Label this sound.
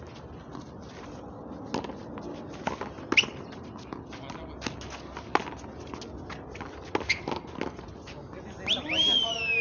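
ball impact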